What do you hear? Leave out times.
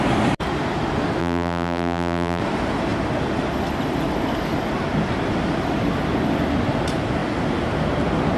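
Steady noise of jet airliner engines at an airport as aircraft taxi at a distance, broken by three momentary dropouts.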